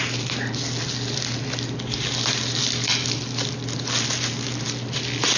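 A textured plastic pouch crinkling as it is handled and slid off a bottle, with a few sharp crackles along the way.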